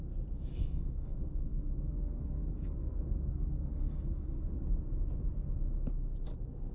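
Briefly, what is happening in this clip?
Steady rumble of a road vehicle on the move, engine and road noise together.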